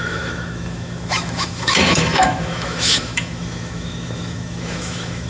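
Metal clanks of a floor scrubber's side skirt and squeegee assembly being unlatched and swung open: two sharp clacks about two seconds in, then a brief scrape and a few small clicks, over a low steady hum.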